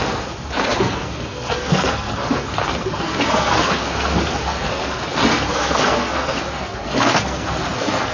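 Boat moving over water: water rushing along the hull and splashing at irregular intervals, over a low steady rumble.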